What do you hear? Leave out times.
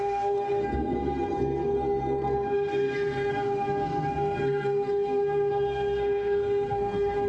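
A loud, steady horn-like tone with many overtones, held without a break.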